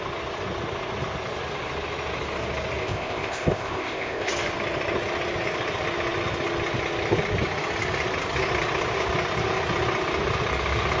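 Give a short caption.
Diesel engine of a DAF lorry pulling a refrigerated semi-trailer at low speed through a turn. It grows steadily louder as the lorry comes closer, over a steady drone.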